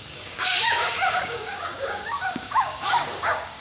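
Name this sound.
dog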